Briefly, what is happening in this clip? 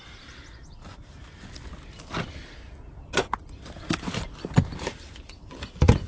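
Latches and lid of a Front Runner plastic storage box being opened and handled: a quick string of sharp clicks and knocks. Scattered knocks follow, with stretches of rustling as clear zip pouches and packets are taken out.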